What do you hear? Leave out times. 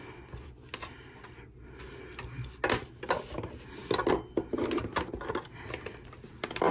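A wet wipe rubbing and scrubbing over a rotary telephone's body, cords and dial, with irregular clicks and knocks from the parts and cords being handled.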